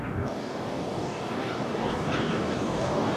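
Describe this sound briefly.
Ocean surf breaking on a beach.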